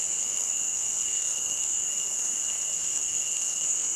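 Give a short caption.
Crickets trilling in a steady night chorus.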